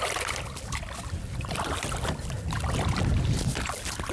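Low steady rumble of wind and water around a bass boat, with a few short sharp sounds, as a hooked striped bass is played alongside toward the net.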